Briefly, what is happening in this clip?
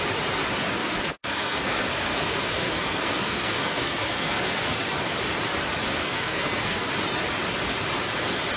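Waterfall pouring into a pool.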